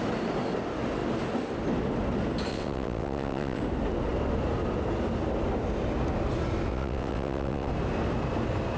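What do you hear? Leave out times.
R160 subway train pulling out of an underground station and picking up speed past the platform.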